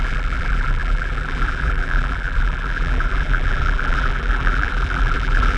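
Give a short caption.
Riding a Yamaha Mio Classico scooter in city traffic: steady wind rumble on the helmet-mounted microphone over the scooter's running engine and the surrounding motorbikes.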